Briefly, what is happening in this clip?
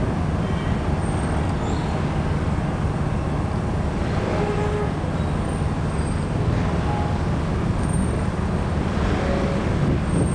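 Steady city street traffic noise: a constant low rumble of cars and vans idling and passing.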